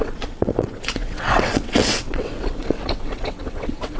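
Close-miked eating of cream cake: chewing and mouth sounds with many small clicks, and a louder noisy swell about one and a half to two seconds in.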